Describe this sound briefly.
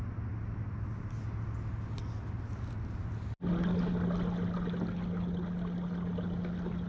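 Fishing kayak's electric motor humming steadily while underway, with water washing past the hull.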